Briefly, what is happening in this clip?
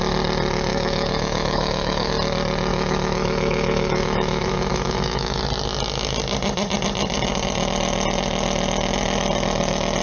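Mazda 787B's four-rotor rotary racing engine idling.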